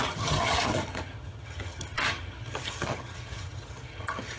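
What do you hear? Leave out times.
Cardboard packaging being opened and unpacked by hand: irregular knocks and taps of boxes and their contents set down on the counter, with a few stretches of cardboard rustling and sliding. A low steady hum runs underneath.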